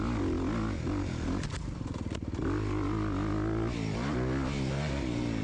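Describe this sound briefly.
Off-road dirt bike engine revving hard and easing off again and again.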